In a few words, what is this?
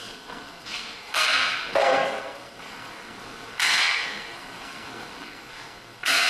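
light switch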